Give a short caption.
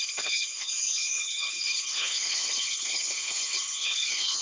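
Corded oscillating multi-tool running with a steady high whine, its blade scraping and chattering against a steel van chassis to take the paint off down to bare metal for an earth strap connection.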